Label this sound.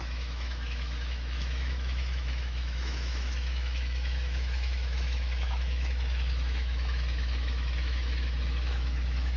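truck engine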